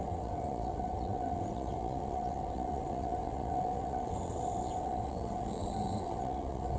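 JR 285 series electric train rolling slowly in with a low rumble, under a steady high-pitched tone that holds one pitch throughout.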